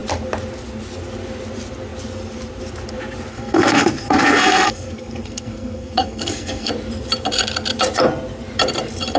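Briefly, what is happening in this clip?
Scattered clinks, taps and scrapes of hard objects being handled around a metal heating pipe and a tiled concrete step.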